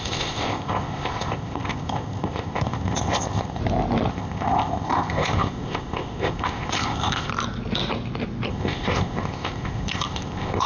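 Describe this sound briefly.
Close-miked eating of a fried samosa.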